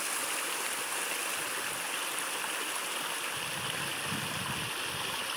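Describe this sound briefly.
Small waterfall splashing and trickling over layered rock ledges into a shallow pool: a steady, even rush of falling water.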